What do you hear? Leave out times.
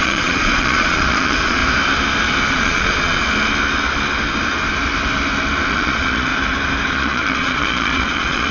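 Vintage motorcycle engine running steadily under way, mixed with wind and road rush on the microphone.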